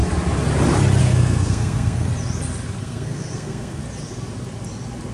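A motor vehicle's engine passing nearby, a low hum that swells to its loudest about a second in and then fades away. A small high chirp repeats behind it.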